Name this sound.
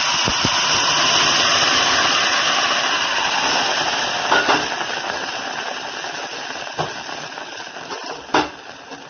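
pan stirring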